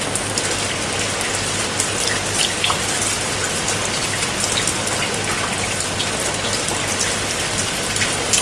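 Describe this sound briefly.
Steady rain falling.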